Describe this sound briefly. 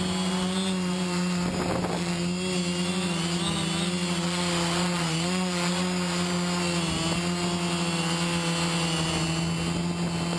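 Multirotor drone's electric motors and propellers running with a steady whining hum, recorded by the drone's onboard camera.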